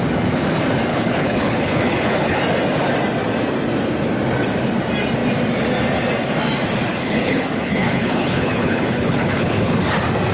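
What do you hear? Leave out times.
Double-stack intermodal container train's well cars rolling past close by: a loud, steady rumble of steel wheels on the rails with occasional clicks.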